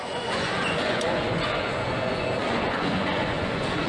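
Aircraft assembly hall ambience: a steady echoing din with sharp metallic knocks about a second in, around two and a half seconds, and at the end, over indistinct voices.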